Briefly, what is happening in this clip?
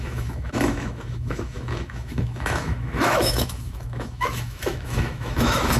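Fabric rustling and handling noises as clothes are packed into a cloth duffel bag, in a few short bursts.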